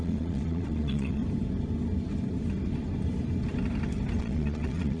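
Steady low rumble heard inside the cabin of a Boeing 787-9 during its landing roll along the runway.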